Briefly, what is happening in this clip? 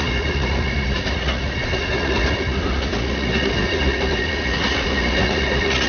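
Railroad motorcar running along the track: a steady, loud rolling rumble with a thin high whine, and scattered sharp clicks from the wheels on the rails.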